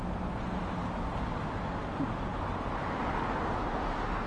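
Steady rumble of a moving car's road and engine noise, with no sharp events.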